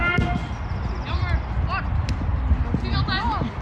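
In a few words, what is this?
football match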